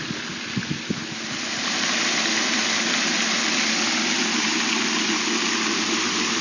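Pond spray fountain splashing, a steady rushing hiss of falling water that swells in about one and a half seconds in and then holds level.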